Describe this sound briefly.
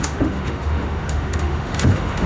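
A pet turtle swimming in a shallow plastic tub, the water sloshing around it.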